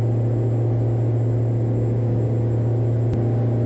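Diamond DA42-VI's twin Austro AE300 turbo-diesel engines running at takeoff power during the takeoff roll, heard in the cockpit as a steady low drone.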